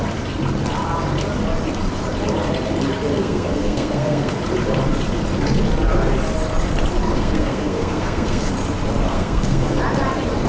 Aosta AO, Italia - Rue Croix de Ville
Enregistrement dans la rue Croix de Ville, Centre de la Ville d'Aoste. Piétons, pas, fontaine, voix, oiseaux. Eté 2013
VDA, Italia, European Union, 17 June, 15:00